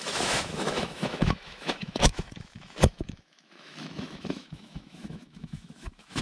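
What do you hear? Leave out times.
Rustling and crinkling of tent fabric and a plastic groundsheet as a foam sleeping pad is handled and laid out.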